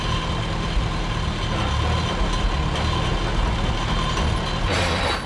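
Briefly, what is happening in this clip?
Old farm tractor engine running steadily while pulling a wagon.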